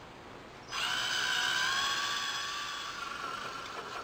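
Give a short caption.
A few faint clicks.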